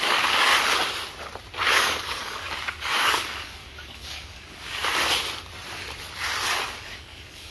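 Broom sweeping over ground litter, a series of scratchy swishes about one every second or so.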